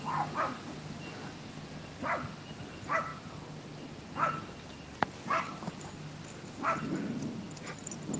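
Chihuahuas at play giving short, high yips and barks, about eight of them at irregular intervals.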